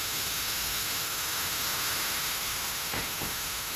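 Water poured into a hot kadhai of ghee, cumin and fried samak (barnyard millet) rice, sizzling and hissing steadily as it hits the hot fat, easing off a little toward the end.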